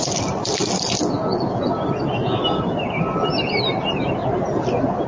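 Water poured from a plastic bottle splashing onto the ground for about a second near the start. Birds chirp in the background.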